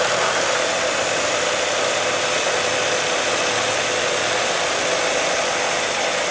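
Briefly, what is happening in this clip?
Cordless reciprocating saws cutting through doubled-up 2x6 lumber.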